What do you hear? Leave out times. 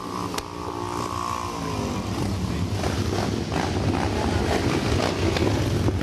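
A column of motorcycles, mostly Harley-Davidson V-twins, running at low speed in a steady deep rumble.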